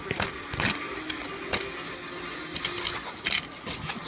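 Plastic DVD case and disc being handled: a run of sharp plastic clicks and snaps, about six in all, loudest in the first second.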